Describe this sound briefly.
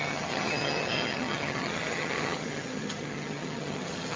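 Heavy vehicle engine running steadily, its low note shifting slightly in pitch, with a hiss over it.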